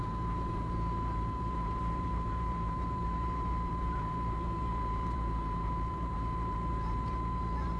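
Airliner cabin noise in an Airbus A321neo in flight, heard at a window seat by the wing: the steady low rumble of its CFM LEAP-1A turbofan engines and airflow, with a steady high whine.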